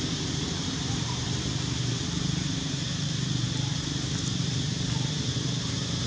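Steady outdoor background: a continuous high hiss over a low, even hum, with no distinct events.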